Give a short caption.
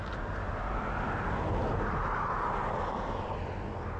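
Steady low hum of a fishing boat's motor on the water.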